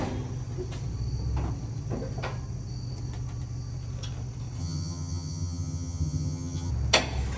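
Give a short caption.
A vehicle engine running low and steady under heavy metal clunks as a lifted K5 Blazer on one-ton axles climbs a flatbed trailer's ramps and rolls onto the steel deck.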